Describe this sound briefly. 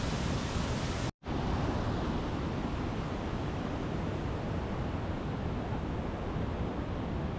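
Waterfalls pouring into a lake pool: a steady rush of falling water.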